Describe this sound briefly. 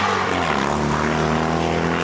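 Fiat 126p rally car's small two-cylinder air-cooled engine revving hard, its pitch climbing and dropping again and again as the car accelerates, shifts and slows through a tight course. Brief tyre squeal now and then.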